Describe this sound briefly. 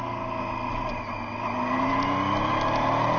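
Triumph Street Triple's three-cylinder engine heard on board while riding.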